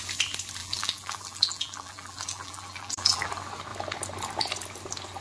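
Methi mathri dough pieces deep-frying in hot refined oil in a kadhai: a steady sizzle with many small crackles and pops.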